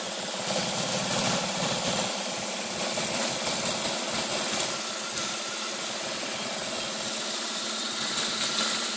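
Water jet spraying and splashing inside the enclosed box of a home-made model hydroelectric generator as it drives the turbine, with a steady mechanical hum running underneath.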